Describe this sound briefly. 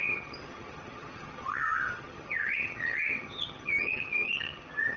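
African grey parrot giving a string of short whistled calls and chirps, many sweeping down in pitch, in imitation of wild birds. Four calls come first.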